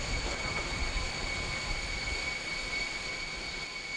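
Steady high-pitched turbine whine of a parked jet airliner, with a low rumble that fades out about halfway through.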